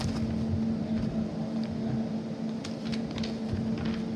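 A steady low hum, with scattered clicks and rustles of a handheld recording device being moved about.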